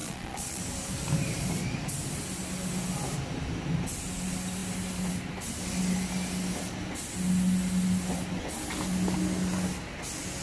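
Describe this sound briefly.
Automatic furniture spray-painting machine at work.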